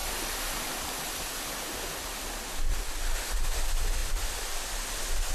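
Waterfall rushing with a steady, even hiss, with gusty wind rumbling on the microphone; the rumble eases off for a couple of seconds about half a second in.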